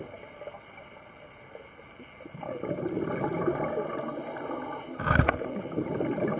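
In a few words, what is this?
scuba bubbles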